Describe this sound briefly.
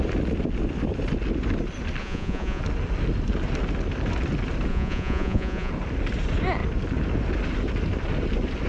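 Wind buffeting an action camera's microphone, with the tyre rumble of a mountain bike ridden fast along a trail.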